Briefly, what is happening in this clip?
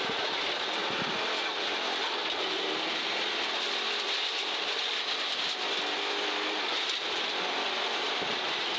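Onboard sound of a 1983 Audi Quattro Group B rally car, its turbocharged five-cylinder engine running hard with revs rising and falling through the gears, over a constant rush of gravel spraying against the underbody.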